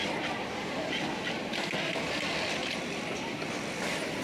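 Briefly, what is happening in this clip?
Steady mechanical din of industrial sewing machines running in a garment workshop, with scattered short sharp clicks and ticks.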